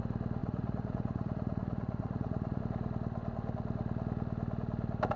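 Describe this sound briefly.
BMW R1200GS boxer-twin engine running at low speed, its pitch dipping and rising a few times as the throttle is eased and opened.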